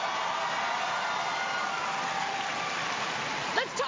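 Live audience applauding and cheering, a steady dense clatter of clapping with voices mixed in.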